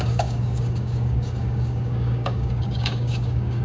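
A few faint clicks and taps as a 3D-printed plastic oil funnel is handled and pressed into an engine's oil filler neck, over a steady low hum.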